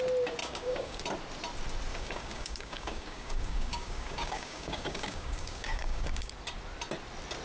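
Small hand ratchet clicking in short irregular runs as it tightens the engine mount screws through the chassis plate of a nitro RC buggy. A few low rumbles sound partway through.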